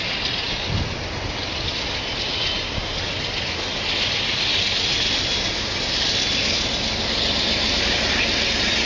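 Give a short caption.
VIA Rail passenger train approaching and passing, with a steady rumble of wheels on the rails and a thin high whine.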